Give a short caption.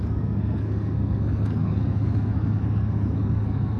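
Small boat's motor running steadily under way, a constant low hum.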